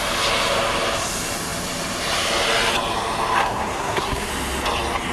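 Handheld vacuum cleaner running, its suction hissing and changing in strength as the nozzle is drawn over a cat's fur.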